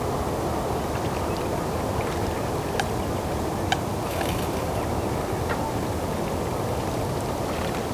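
Steady low outdoor background noise by a lake, with a few faint clicks around the middle.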